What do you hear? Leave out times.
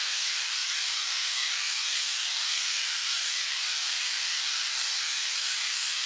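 Park fountain's water jet spraying up and falling back into its pond: a steady, even hiss of splashing water with almost no low rumble.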